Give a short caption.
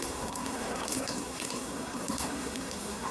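A baby sucking and mouthing on her fist, with small wet smacking clicks.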